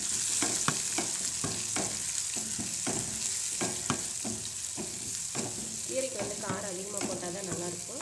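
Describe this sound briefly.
Sliced shallots and green chillies frying in hot oil with cumin and coriander seeds, sizzling steadily while a wooden spatula stirs them, scraping and tapping against the pan. The sizzle slowly dies down as they sauté.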